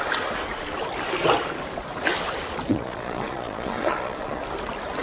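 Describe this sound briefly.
Breezy beach ambience.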